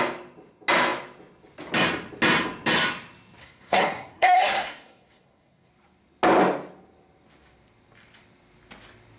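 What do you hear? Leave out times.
Cutting the steel shell of an old hot water heater tank.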